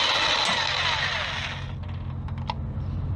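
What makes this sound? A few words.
impact wrench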